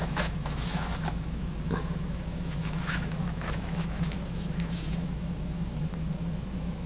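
Plastic Border Buddy stencil templates and a packaged card being handled and shifted on a desk: soft rustles and light taps, with a louder rustle about four and a half seconds in, over a steady low hum.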